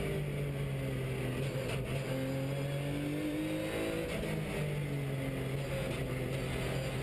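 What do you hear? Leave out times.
Porsche 911 GT3 Cup's flat-six racing engine heard from inside the cabin, its revs repeatedly climbing and dropping through gear changes.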